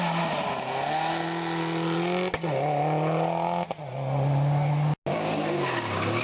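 Rally car engines revving hard through corners, the note climbing and dropping with throttle and gear changes. The sound breaks off abruptly a few times as one car's pass cuts to another's.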